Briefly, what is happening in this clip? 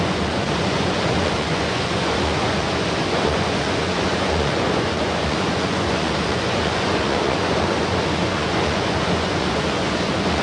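The Reichenbach Falls, a mountain waterfall dropping about 100 metres, rushing steadily.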